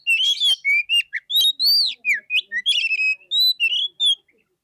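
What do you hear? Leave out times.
Oriental magpie-robin singing.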